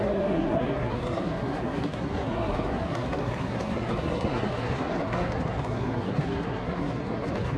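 Boeing 787-9 Dreamliner's GEnx-1B jet engines during the landing rollout: a steady, loud rush with a faint whine running through it.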